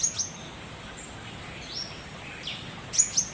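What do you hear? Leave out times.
Stripe-throated bulbul singing.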